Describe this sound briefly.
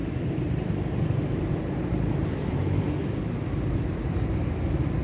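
Steady low outdoor rumble with no distinct event.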